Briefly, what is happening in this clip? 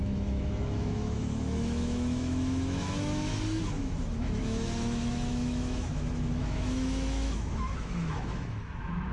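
BMW E36 drift car's engine revving hard inside the stripped cabin.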